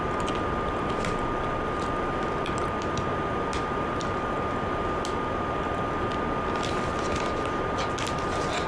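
Steady hiss of a phone microphone's room tone with a faint constant high-pitched tone, broken by scattered small clicks.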